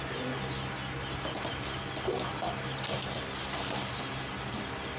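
Scissors cutting cardboard, with the cardboard sheet rustling and flapping as it is handled: irregular snips and crackles, a few a second in clusters. A steady low hum runs underneath.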